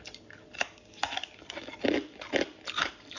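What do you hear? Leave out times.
Hard ice being bitten and crunched between the teeth.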